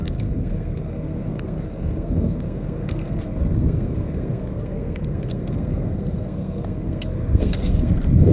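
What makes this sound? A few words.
climbing hardware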